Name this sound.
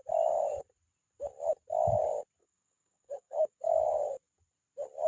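dove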